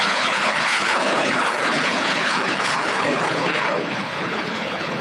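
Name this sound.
airplane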